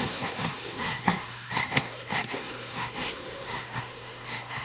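A young baby's quiet, irregular breathing, with small grunts and snuffly breaths.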